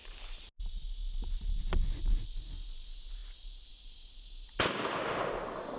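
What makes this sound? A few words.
gunshot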